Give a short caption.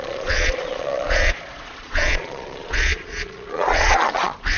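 Ducks quacking.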